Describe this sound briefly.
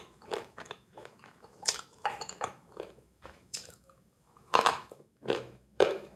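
Edible chalk being bitten and chewed close to the microphone: a dense run of crisp crunches.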